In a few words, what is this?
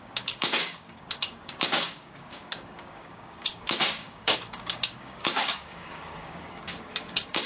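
air rifle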